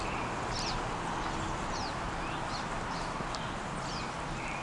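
Small birds chirping, with many short, high calls, some sliding down in pitch, over a steady background hiss.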